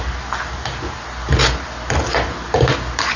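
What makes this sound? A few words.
spoon in bowl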